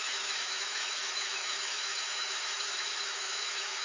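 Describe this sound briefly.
Steady high-pitched whine and hiss of aircraft turbine noise on the flight line, with no deep rumble.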